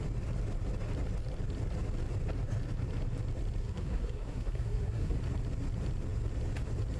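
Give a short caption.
Steady running noise inside the North Shore Line 749 electric interurban car as it rolls along the track: an even, loud rumble of the car in motion.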